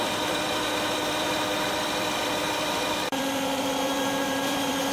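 Stand mixer motor running steadily with a whirring hum as its whisk beats Italian meringue (egg whites with hot sugar syrup) until it cools. The sound drops out for an instant about three seconds in, then runs on slightly lower in pitch.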